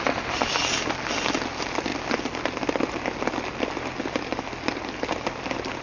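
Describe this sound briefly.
Pouring rain, with many separate drops ticking on a tarp overhead.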